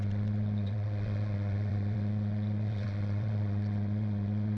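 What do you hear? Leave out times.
John Deere tractor running a straw blower that shreds baled hay and blows it out a chute. It makes a loud, steady mechanical hum with a rushing noise on top, unchanging throughout.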